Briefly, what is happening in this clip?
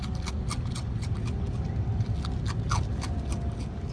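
Raccoon crunching dry ring-shaped cereal.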